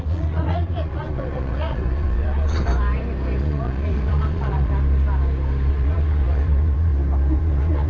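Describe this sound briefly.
Small passenger boat's motor running steadily at speed, loud.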